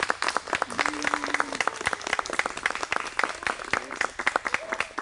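Guests applauding in quick, dense claps, with one voice giving a short held call about a second in.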